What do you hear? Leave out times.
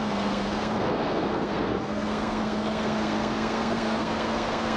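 Yamaha GP1800R SVHO jet ski's supercharged four-stroke engine running steadily at cruising speed under the rush of wind and water.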